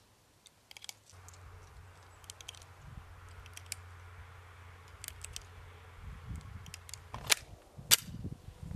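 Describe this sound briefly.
9mm cartridges being pressed one by one into a SIG Sauer P320 M17 pistol magazine: a series of small metallic clicks.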